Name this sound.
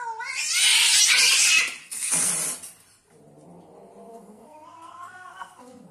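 cat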